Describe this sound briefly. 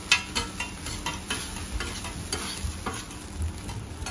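Fujinomiya yakisoba noodles and cabbage sizzling on a hot iron griddle as two metal spatulas toss and scrape a ten-serving batch.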